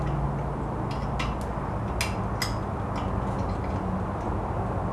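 Irregular sharp metallic clicks and ticks of an Allen key working the bolts under a belt grinder's work table as they are snugged down, over a steady low background rumble.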